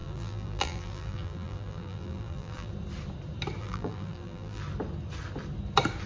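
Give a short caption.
Plastic salad servers tossing a chopped salad in a ceramic bowl: a soft wet rustle of vegetables, with a few sharp clicks of the servers against the bowl.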